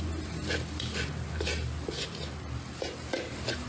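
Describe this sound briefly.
Fried rice being stir-fried in a stainless steel wok: a metal spatula repeatedly scrapes and clinks against the pan in irregular strokes over a steady sizzle.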